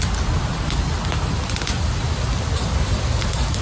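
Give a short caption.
Small wood campfire crackling.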